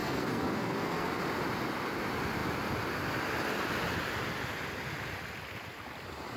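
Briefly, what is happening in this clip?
Small Black Sea waves breaking and washing up a sandy beach.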